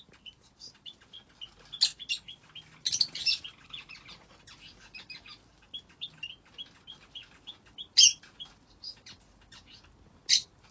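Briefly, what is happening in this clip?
Canaries chirping.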